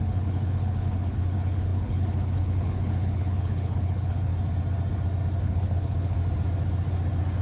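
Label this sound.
bus engine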